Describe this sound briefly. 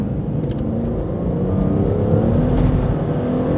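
Aston Martin DB9's 5.9-litre V12 accelerating hard through a six-speed manual, heard from inside the cabin.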